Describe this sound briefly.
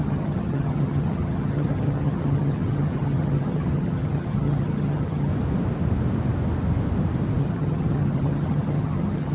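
Steady pink noise: a constant, unchanging hiss, heavier in the low end than in the highs, with no rises, breaks or other events.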